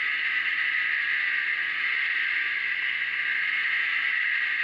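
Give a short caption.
1987 Arctic Cat Cougar snowmobile's two-stroke engine running steadily as it travels over snow, its pitch rising and dipping a few times with the throttle. One sharp click late on.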